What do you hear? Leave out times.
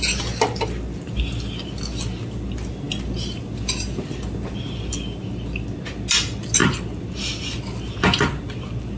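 Cutlery clinking and scraping on plates during a meal: a handful of separate clicks.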